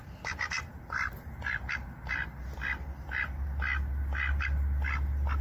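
Ducks quacking in a run of short, repeated calls, about two or three a second. A low steady rumble comes in underneath about halfway through.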